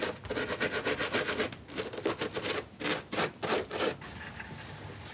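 Football boot being scrubbed by hand in quick rubbing strokes, dense at first and then more spaced out, stopping about three and a half seconds in.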